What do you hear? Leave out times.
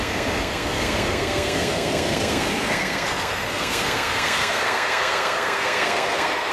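A train passing close by on the track: a steady rumble of wheels on rail with rapid clattering over the rail joints, and whining tones that slide in pitch.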